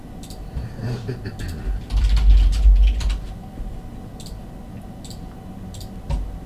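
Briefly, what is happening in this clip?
Typing on a computer keyboard, with scattered sharp clicks and dull low thuds at intervals.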